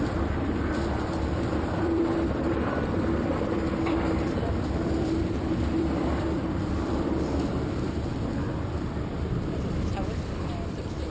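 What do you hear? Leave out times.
Steady harbour-side wind noise with a low motor drone beneath it.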